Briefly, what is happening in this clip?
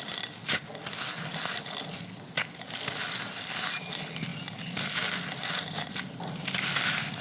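Dry clay-soil chunks crushed and crumbled by hand, a gritty crunching with loose grit and small pieces falling into a terracotta pot.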